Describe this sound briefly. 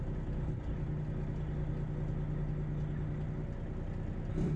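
Semi truck's diesel engine running as the truck moves slowly.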